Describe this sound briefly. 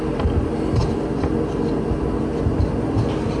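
Hands tossing chicken pieces in flour in a ceramic bowl: soft rubbing with a few light knocks against the bowl, over a steady low hum.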